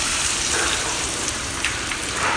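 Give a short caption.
Spring rolls sizzling as they fry in hot oil in a small pan, a steady crackling hiss with occasional light clicks.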